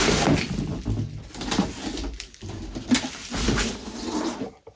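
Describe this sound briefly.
A large cardboard box being opened and tipped up, and a plastic-wrapped car grille pulled out of it: cardboard scraping and plastic wrap rustling, with several sharp knocks.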